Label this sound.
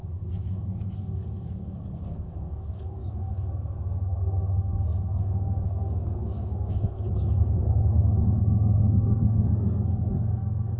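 vehicle engine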